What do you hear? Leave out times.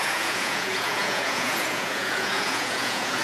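Modified electric 4wd RC buggies racing on a dirt track: a steady mix of high electric-motor whine and tyre and chassis noise from several cars at once, with no single event standing out.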